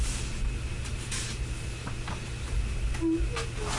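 A paperback book's cover and first page being opened and turned by hand: a few soft paper rustles, one near the start, one about one and a half seconds in and one near the end, over a steady low hum.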